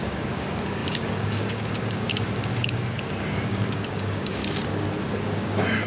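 Scattered light clicks and taps of hands and tools working on fittings in a diesel engine bay, over a steady low hum like a running engine.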